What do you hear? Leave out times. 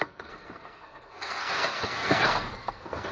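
Rummaging through trash in a dumpster: items being handled and knocked together in a string of short clatters.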